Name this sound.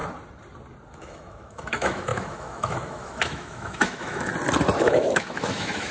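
skateboard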